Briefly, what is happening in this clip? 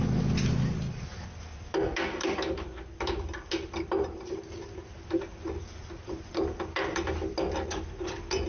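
Mechanic's hand tools at work under a truck: a ratchet wrench clicking in short runs, with scattered metal clinks and knocks, over a faint steady hum.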